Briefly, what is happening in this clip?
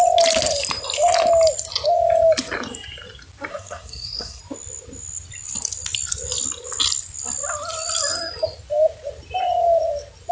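Wet squelching and dripping of mud and water as a hand digs into a waterlogged hole. Over it a dove coos in short series of three or four notes several times, and small birds chirp.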